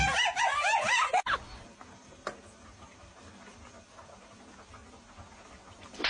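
Two cats fighting: a rapid string of high, bending squeals and yowls for about the first second and a half, then quiet. A sudden sharp knock about six seconds in is followed by several short high cries.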